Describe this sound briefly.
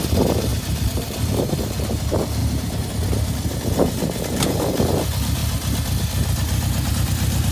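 1969 Honda CB750 Sandcast's air-cooled inline-four starting, catching at once and idling.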